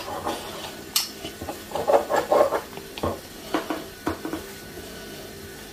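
Pizza cutter wheel rolling and scraping through dough on a floured countertop, with dough handling and a few light clicks, fading to quiet room tone for the last second or so.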